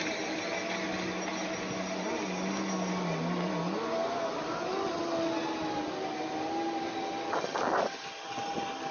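Robomow RS622 robotic lawnmower's electric motors humming steadily as it mows, the pitch wavering as it drives. A short cluster of knocks comes about seven and a half seconds in.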